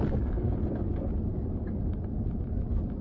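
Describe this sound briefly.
Steady road and engine rumble of a car driving along a highway, as heard by a dash cam inside the cabin, with a few light ticks along the way.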